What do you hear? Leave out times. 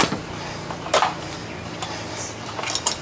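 Pliers clicking and clinking against metal fittings on a mower's small engine as the fuel line clamp is worked loose.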